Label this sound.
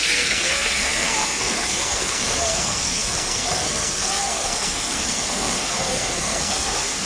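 waterfall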